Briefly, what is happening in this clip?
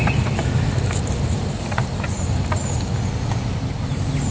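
Nigerian Dwarf goat kids' small hooves tapping and scuffling on a wooden cable spool and a tree stump: scattered light clicks.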